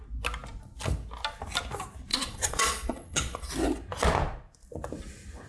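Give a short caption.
Irregular clicks, taps and light knocks from handling a circuit board and acrylic front panel fitted with rows of toggle switches while rubber bands are stretched around them.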